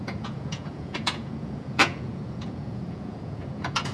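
Irregular sharp metallic clicks and clinks from parts and hand tools being fitted under a car body on an assembly line. The loudest click comes about two seconds in, over a low steady factory hum.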